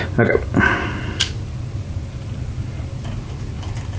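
A single sharp click from handling the hard drive in its drive tray caddy about one and a half seconds in, then only faint room tone.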